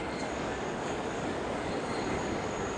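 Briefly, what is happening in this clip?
Subway train running on an elevated steel track, a loud steady rumble of wheels with thin high wheel squeal over it and a couple of sharp clicks.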